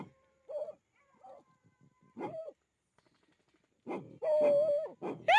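Hunting dog baying at a burrow where a paca is cornered: a few short yelps, then a drawn-out whine about four seconds in, and near the end a loud howl that rises and falls in pitch.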